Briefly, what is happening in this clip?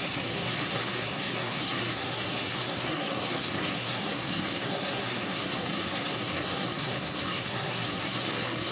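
Metal lathe running steadily at speed, its electric motor and headstock gearing giving an even hum as it spins a spark plug held in the chuck.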